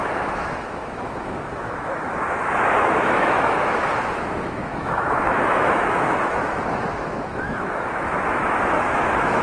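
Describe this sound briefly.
Sea waves breaking on a pebble beach.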